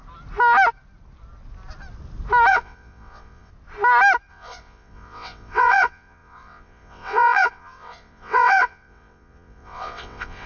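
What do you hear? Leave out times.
Goose honks.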